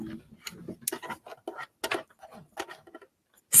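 A run of small, irregular plastic clicks and knocks from a Brother domestic sewing machine being handled and set back down, around the lever that lowers and raises its feed dogs.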